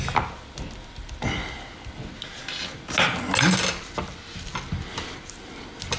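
Kitchen handling of a raw pork rib slab on a wooden cutting board. A soft bump as the slab is turned over, then a metal spoon clatters sharply about halfway through, the loudest sound, as mustard is spooned out. Faint smearing noises follow as a gloved hand spreads the mustard over the meat.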